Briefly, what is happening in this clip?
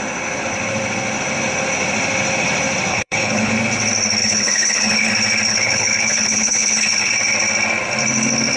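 Milling machine spindle drilling with a 9/32 in twist drill into a metal casting.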